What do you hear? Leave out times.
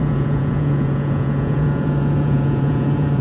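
A steady low hum, one unchanging tone with a faint hiss above it.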